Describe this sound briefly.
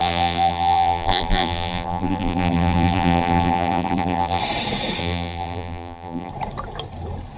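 Scuba breathing through a regulator underwater.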